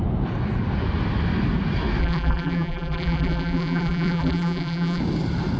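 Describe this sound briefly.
A B-1B Lancer bomber's four afterburning turbofan engines running at high power during a takeoff run and low passes.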